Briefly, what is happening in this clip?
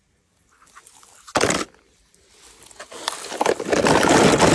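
Hands handling a toy car and a plastic tub of kinetic sand on grass and dry leaves.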